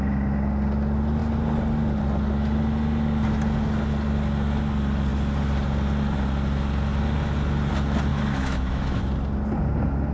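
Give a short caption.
Snowmobile engine running at a steady cruise while towing a loaded sled across the ice.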